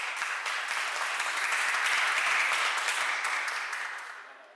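Audience applauding: a dense patter of clapping that builds to its loudest about halfway through and dies away near the end.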